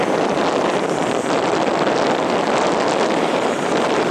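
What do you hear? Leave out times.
Boeing 737 jet engines passing low overhead on approach to land.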